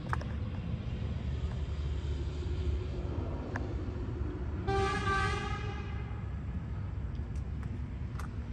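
A single short horn toot about four and a half seconds in, one steady pitched tone lasting under a second, over a steady low rumble.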